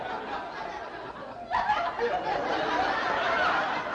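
Audience laughter, growing louder about two seconds in.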